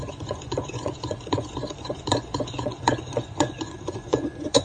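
Metal spoon stirring a cornstarch, soy sauce and oyster sauce slurry in a ceramic bowl, clinking against the bowl in quick steady strokes, with a few sharper clinks near the end before it stops.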